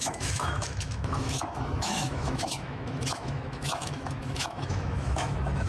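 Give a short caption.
Chinese cleaver chopping on a wooden cutting board: many sharp knocks of the blade on the wood at uneven spacing.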